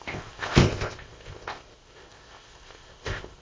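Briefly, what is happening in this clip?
A door being opened and shut.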